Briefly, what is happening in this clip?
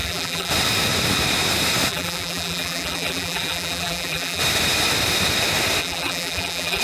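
F-35 Lightning II's Pratt & Whitney F135 jet engine idling.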